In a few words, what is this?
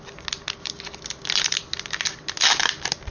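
card pack wrapper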